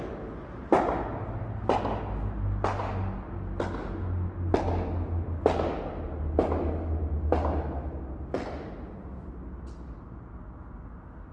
Hand clapping in the tunnel, Nádraží Braník, Praha-Praha, Czechia - Hand clapping in the tunnel
Here there is a long concrete tunnel under the road and tram tracks. There are some nice echoes and clapping your hands while walking though is a way to hear them. Trams sound through the tunnel structure as they pass overhead.